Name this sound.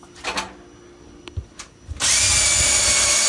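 impact driver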